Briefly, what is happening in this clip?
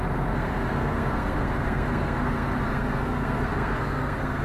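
A car driving: a steady drone of engine and tyre noise, the engine note rising and falling a little as the speed changes.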